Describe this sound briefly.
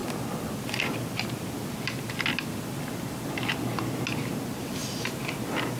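Orange plastic Masterpiece MP-54 Reboost Transformers figure being transformed by hand: its parts click, snap and rub as they are twisted and folded, in scattered sharp clicks with short bursts of soft rubbing.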